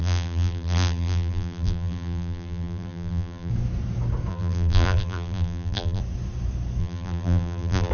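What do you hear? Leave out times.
Metal clinks, knocks and scrapes of a pipe wrench being set on and worked against the brass Y-strainer cap of a water line, scattered irregularly, over a steady low hum.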